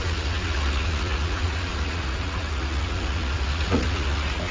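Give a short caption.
Loaded timber truck's diesel engine running with a low, steady rumble as the rig creeps slowly through a tight turn, under an even hiss.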